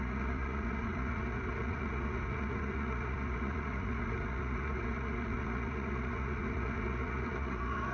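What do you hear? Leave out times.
Motorcycle engine running while riding, heard from on the bike over wind and road noise.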